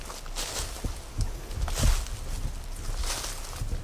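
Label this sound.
footsteps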